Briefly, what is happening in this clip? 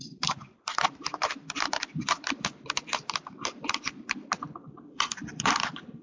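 Utility knife cutting the seal on a cardboard trading-card box, a run of quick, irregular clicks and scratches of the blade against cardboard and tape.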